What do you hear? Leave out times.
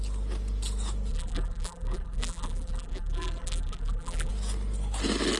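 A person biting and chewing chunks of packed shaved ice: a dense, continuous run of crisp crunches. A steady low hum runs underneath.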